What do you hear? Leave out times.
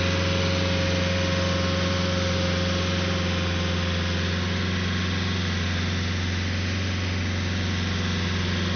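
Rayco Super RG50 stump grinder running steadily.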